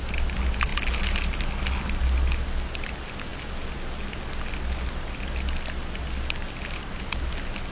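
Steady rain with scattered drops ticking sharply close by, over a low steady hum.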